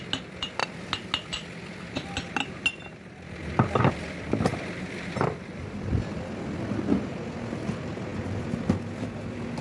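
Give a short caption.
Hammer tapping on a steel truck differential carrier.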